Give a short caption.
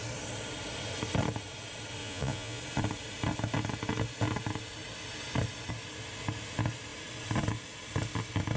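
Vacuum cleaner running steadily as its nozzle sucks small decorations out of glass dishes.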